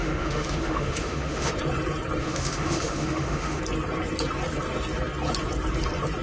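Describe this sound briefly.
Water running from a sink tap and splashing over a cat's head into the basin.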